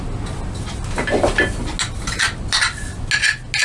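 Metal hand tools clinking and scraping as they are picked up and handled. The sharp clicks start about two seconds in and come a few times a second.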